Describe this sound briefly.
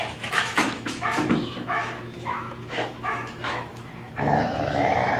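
A dog growling and grumbling in play while tugging and carrying a rubber toy: a run of short calls.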